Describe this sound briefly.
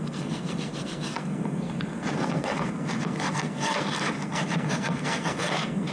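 Toothbrush bristles scrubbing inside the memory slot of an HP G6 laptop, cleaning it with alcohol.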